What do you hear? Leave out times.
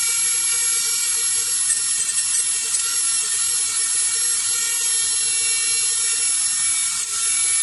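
A steady machine whine with a hiss.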